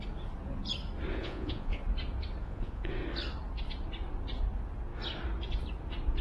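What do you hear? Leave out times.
Small birds chirping: many short, high calls scattered throughout, over a steady low rumble.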